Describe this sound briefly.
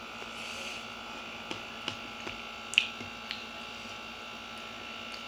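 A person eating grilled fish and rice by hand: scattered short clicks and smacks of chewing and of fingers picking food from a plate, about a dozen, over a steady electrical hum.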